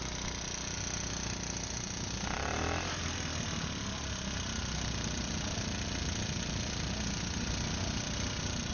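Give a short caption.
1969 Honda QA50 mini bike's small single-cylinder engine running steadily at idle, heard up close.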